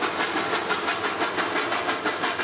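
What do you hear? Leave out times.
Durango & Silverton narrow-gauge steam locomotive working hard, its exhaust chuffing in a steady rhythm as it passes.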